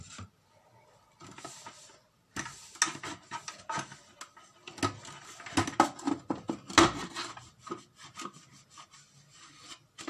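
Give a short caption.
A cloth rubbing and wiping over the plastic housing of a kitchen appliance in runs of short strokes, with a couple of brief pauses.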